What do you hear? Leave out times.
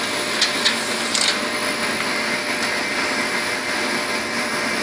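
Steady rushing machine noise with a few constant hum tones running through it, broken by scattered sharp clicks and knocks.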